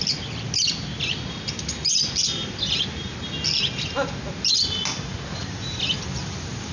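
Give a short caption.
A flock of caged lovebirds chirping and chattering, with several loud bursts of shrill, rapid chatter.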